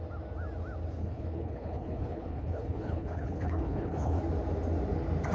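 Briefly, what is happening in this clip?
Diesel locomotive hauling a passenger train approaches.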